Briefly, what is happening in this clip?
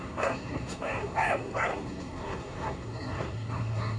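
Ten-day-old Bernese Mountain Dog puppies squeaking and whimpering.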